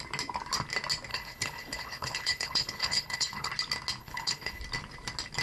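A long bar spoon stirring spirits over ice in a glass mixing glass: quick, uneven clinks of ice and spoon against the glass.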